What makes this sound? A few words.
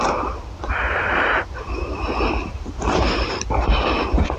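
breathing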